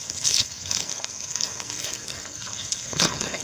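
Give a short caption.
Rustling and handling as dry reeds and grass are pushed aside by hand, with a few sharp knocks, over a steady high-pitched insect chirring.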